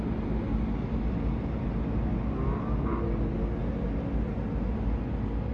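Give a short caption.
Steady rushing of wind and distant city traffic.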